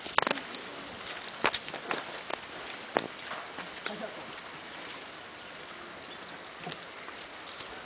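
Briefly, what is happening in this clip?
Footsteps on a dirt path with scattered light clicks and knocks, over steady outdoor background noise.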